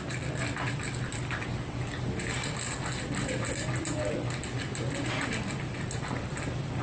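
Toy poodle eating dry kibble from a slow-feeder bowl: faint, irregular crunching and small clicks of kibble against the bowl, busiest around the middle.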